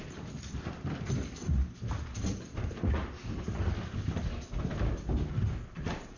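Footsteps going down a staircase: a run of heavy, uneven footfalls, roughly two a second.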